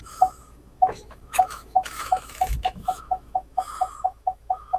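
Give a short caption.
Ford pickup's rear parking-sensor beeps.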